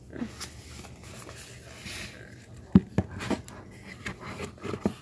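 A hardbound booklet being leafed through and handled: paper rustling, with a few sharp taps about two and a half seconds in and again near the end.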